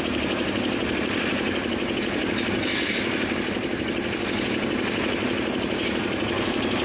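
Small engine running steadily with a fast, even chugging: the concrete mixer working at a slab pour. A brief hiss sounds about two and a half seconds in.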